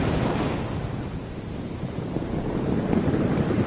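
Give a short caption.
Ocean surf.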